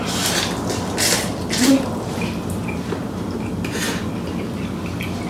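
Instant noodles slurped in several short slurps, with light clinks of utensils against the bowls.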